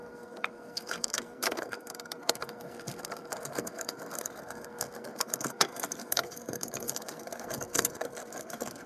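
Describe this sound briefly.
Hand screwdriver working screws out of a vintage Autolite trumpet horn's metal diaphragm housing: scattered clicks and metal clinks, as the driver turns and small screws and hardware are handled and set down on the workbench.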